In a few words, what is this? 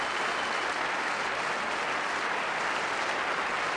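audience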